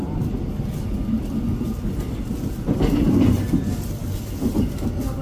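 Seoul Subway Line 2 electric train running, heard from inside the passenger car: a steady low rumble of wheels on rail that swells louder about three seconds in.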